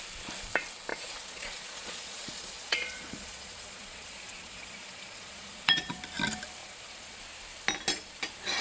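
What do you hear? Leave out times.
Vegetables sizzling in a brass pan as they are sautéed with sambar powder and turmeric, stirred with a wooden spatula. The spatula knocks and scrapes on the metal now and then.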